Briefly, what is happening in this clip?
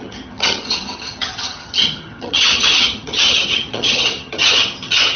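Steel flat-blade screwdriver scraping and prying at rusted rebar in a concrete ceiling, chipping off loose rust.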